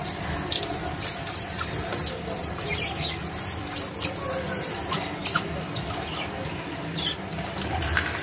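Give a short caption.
A stream of water from a handheld hose sprayer pouring into a budgie cage and splashing on its wet floor, as the birds are showered.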